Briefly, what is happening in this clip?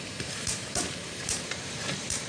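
Sliced onions scraped off a cutting board into a stainless-steel skillet of melted butter.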